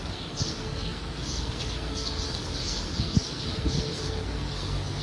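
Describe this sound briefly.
Small birds chirping in short, frequent calls over faint outdoor background noise.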